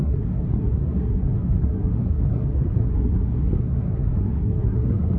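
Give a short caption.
Loud, steady low rumble of a moving vehicle heard from inside its cabin, with a few faint clicks.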